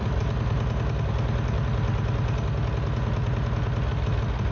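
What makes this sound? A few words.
minibike engine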